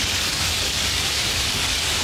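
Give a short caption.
Steady hiss of heavy monsoon rain, with a low rumble of traffic underneath.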